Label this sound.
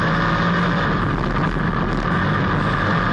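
race car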